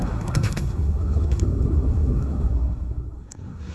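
Campfire crackling with sparse sharp pops over a low rumble, fading out about three seconds in.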